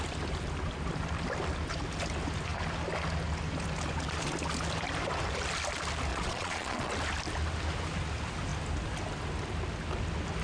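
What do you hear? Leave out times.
Shoreline ambience: small waves lapping and trickling against rocks, with a few gentle swells of wash, over a low steady hum of distant engines.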